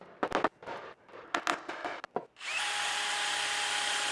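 A few sharp knocks and clicks of wood and tools being handled, then a cordless drill runs at one steady speed for about two and a half seconds, starting a little past halfway.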